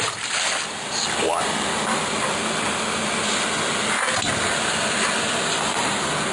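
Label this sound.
machine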